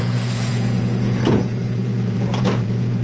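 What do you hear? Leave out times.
A few handling clicks.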